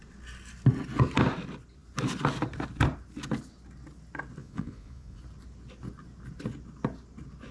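Hard 3D-printed plastic parts, a canard and its box mount, clicking and knocking as they are handled on a countertop. There is a cluster of sharp knocks a second or two in, then fainter scattered clicks.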